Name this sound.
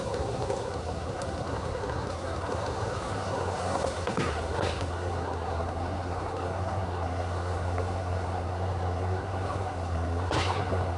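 SUV engine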